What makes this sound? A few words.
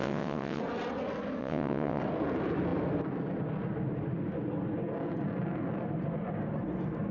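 jet engine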